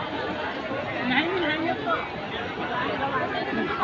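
Several people chattering and calling out to one another over a steady rushing noise.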